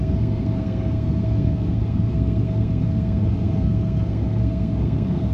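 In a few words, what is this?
jet engine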